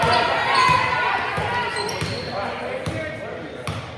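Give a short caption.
Basketball bouncing on a hardwood gym floor during play, under many overlapping voices of players, coaches and spectators shouting and calling out, with the hall's echo.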